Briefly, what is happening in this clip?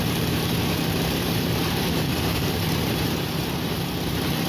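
Motorcycle engine running at a steady cruising speed, with heavy wind rushing over the microphone.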